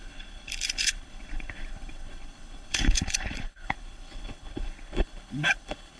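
A single loud shotgun shot a little past halfway, the loudest sound. Canada goose honks around it, one clear honk near the end.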